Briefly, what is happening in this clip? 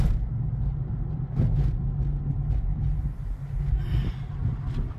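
Car driving on a paved road, heard from inside the cabin: a steady low rumble of road and running gear, with a few short thumps.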